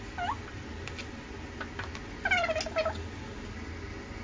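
A cat meowing twice: a short rising call about half a second in, then a longer wavering meow about two and a half seconds in. Light clicks of a knife and fork against a plastic tray.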